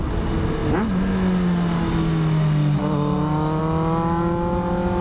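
Kawasaki Z800's inline-four engine under way on the road. About half a second in, a quick rev swing marks a gear change. The engine then runs at a steady pitch, and from about two and a half seconds in it pulls again with revs slowly rising.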